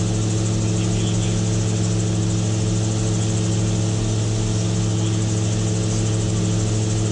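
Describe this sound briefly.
Gyrocopter engine droning steadily in level flight: one deep, unchanging hum with a constant hiss of rushing air over it.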